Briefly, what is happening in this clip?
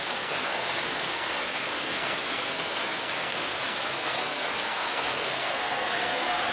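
Steady rushing of falling water, an even loud hiss that does not let up.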